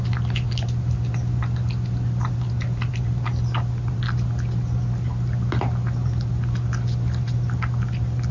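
Cat eating from a ceramic bowl: faint, irregular chewing and licking clicks, with one sharper double click about five and a half seconds in, over a steady low hum.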